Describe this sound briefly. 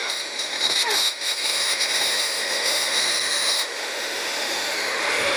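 Electric drill spinning a diamond-coated ceramic bit against the wet edge of a hole in a porcelain saucer, a steady gritty grinding hiss as the bit's diamond-coated side widens the hole.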